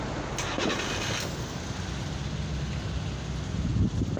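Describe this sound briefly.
Vehicle driving.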